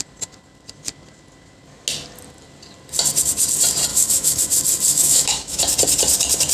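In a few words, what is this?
brush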